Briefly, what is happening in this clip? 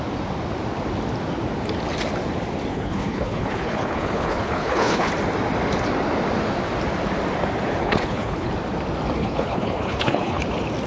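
Shallow rocky stream running steadily over stones, with a few faint clicks and knocks scattered through it.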